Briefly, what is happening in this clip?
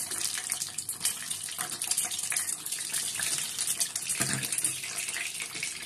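Hot refined oil sizzling and crackling in a non-stick kadhai as whole peeled boiled eggs are dropped in one by one to fry.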